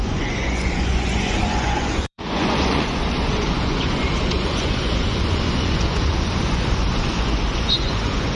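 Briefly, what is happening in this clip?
Steady rushing outdoor noise of a fast mountain river and road traffic.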